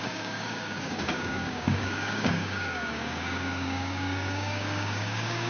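Diesel engine of a Volvo wheel loader running, with a few sharp metal knocks from the log grapple working the logs between about one and two and a half seconds in. The engine gets louder near the end as it takes the weight of a heavy log.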